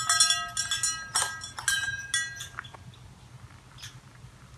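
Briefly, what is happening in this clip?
A cowbell at the top of a climbing rope, rung over and over in clanking bursts.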